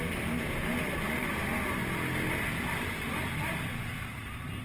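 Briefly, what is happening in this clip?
Motorcycle engine running under way, its pitch wavering, with wind rushing over the bike-mounted camera's microphone.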